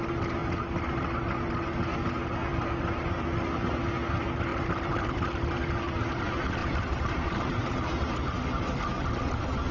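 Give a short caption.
Diesel locomotive running as it plows through deep snow: a steady engine rumble mixed with the noise of snow being pushed aside.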